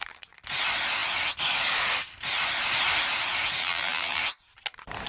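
Aerosol spray-paint can hissing in three bursts, the last and longest about two seconds, with a few sharp clicks just before the first burst and again after the last.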